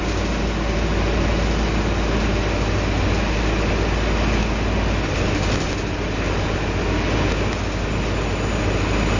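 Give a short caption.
Inside an Optare Versa single-deck bus on the move: steady low engine rumble and road noise.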